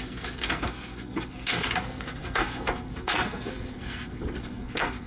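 Thin disposable aluminium foil pan crinkling with a handful of sharp clicks, spaced about a second apart, as hands press and roll filled lasagna noodles inside it.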